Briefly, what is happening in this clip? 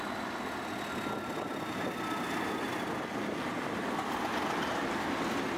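A train of passenger coaches running past along the platform.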